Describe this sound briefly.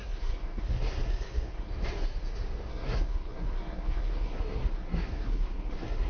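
Freight cars rolling past at close range.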